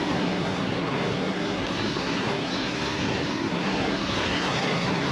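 Surf washing onto a beach, a steady rushing noise that swells a little about two-thirds of the way through, mixed with wind blowing across the microphone.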